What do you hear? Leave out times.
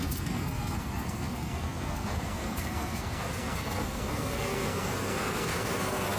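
Mitsubishi Fuso truck's diesel engine working hard on a steep uphill climb, growing steadily louder as the truck approaches and passes close by.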